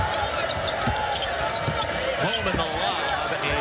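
Basketball dribbled on a hardwood arena court, a few low thuds, over the steady crowd noise and voices of a game broadcast.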